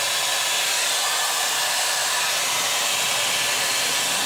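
Dyson Airwrap hair styler running steadily with its larger curling barrel fitted: an even, high rushing of air from its fan.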